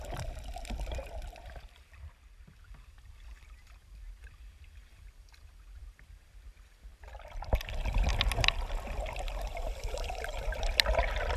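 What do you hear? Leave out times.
Muffled rush and bubbling of water moving around a camera held underwater, with a few sharp clicks.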